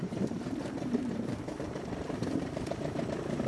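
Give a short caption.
Small boat motor running steadily at low speed, pushing a flat-bottom boat.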